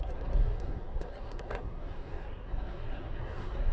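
Wind buffeting the microphone of a bicycle-mounted camera, with steady tyre noise from a road bike rolling on tarmac at about 16 mph. There are a couple of short clicks about one and a half seconds in.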